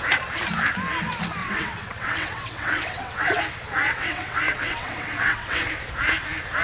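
Ducks quacking in a steady run of short, rough calls, two or three a second.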